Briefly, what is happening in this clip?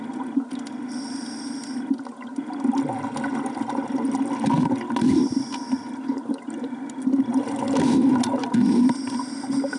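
Water noise: a steady low hum with a sloshing, bubbling wash that swells several times into louder irregular surges.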